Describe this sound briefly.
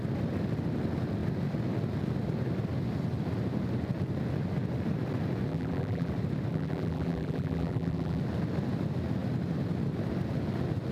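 Honda VFR750's V4 engine running at a steady cruise under a constant rush of wind on the microphone while riding at speed.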